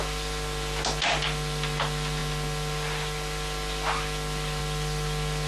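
Steady electrical mains hum on an old soundtrack, with a few faint clicks and knocks, the loudest about a second in.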